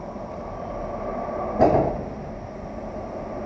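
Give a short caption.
Traffic on the road bridge overhead: a steady hum.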